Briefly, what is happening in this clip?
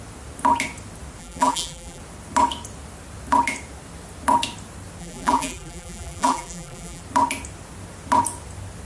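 A dripping tap.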